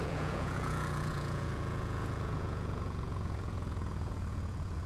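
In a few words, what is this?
motorcycle engine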